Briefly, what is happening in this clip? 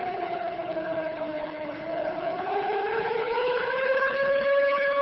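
Civil-defence sirens wailing.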